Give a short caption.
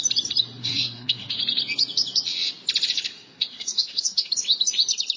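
Caged European goldfinch of the large 'major' form singing.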